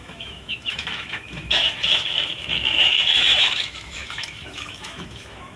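Water poured from a plastic bottle into a pot of simmering curry, a steady splashing pour of about two seconds that starts about one and a half seconds in. The water is being added to make the gravy.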